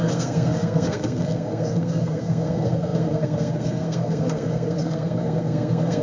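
Homemade rocket stove wood pellet heater burning, with a steady low hum.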